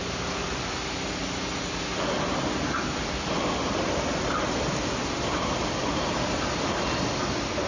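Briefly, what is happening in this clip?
CNC vertical machining center cutting steel under flood coolant: a steady hiss of coolant spray over the spindle and cutting noise. The noise swells and eases in stretches as the cutter works.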